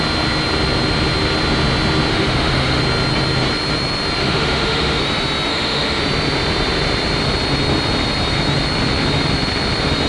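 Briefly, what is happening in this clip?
Swann QuadForce quadcopter's electric motors and propellers whining loudly and steadily, picked up by the drone's own onboard microphone, the pitch of the whine wavering slightly as it flies.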